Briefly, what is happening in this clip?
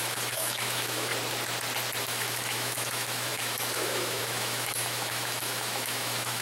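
Young cottontail rabbit nibbling and chewing at a hand-held plastic feeding tip: faint, irregular small clicks and ticks, over a low steady hum.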